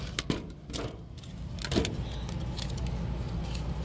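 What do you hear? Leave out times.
Steady low background hum.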